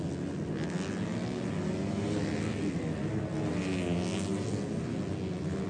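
Racing motorcycles passing on a circuit, several engines revving high at once with their pitch rising and falling as they accelerate and shift.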